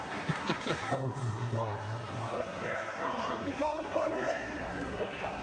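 Indistinct men's voices talking, with a couple of short knocks in the first second.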